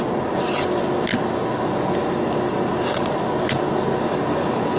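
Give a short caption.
Trading cards from a booster pack being flipped through by hand, one card slid off the front of the stack to the back at a time.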